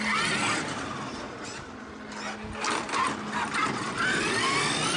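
Traxxas X-Maxx electric RC monster truck's brushless motor whining up and down in pitch as it is throttled, with tyre noise on concrete and a sharp knock about three seconds in.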